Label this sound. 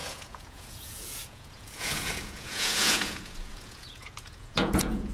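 tape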